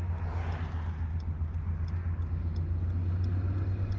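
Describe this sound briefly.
2014 Jeep Grand Cherokee EcoDiesel's 3.0-litre V6 turbodiesel, fitted with a K&N air cleaner and CXR intercooler piping, heard from inside the cabin while driving.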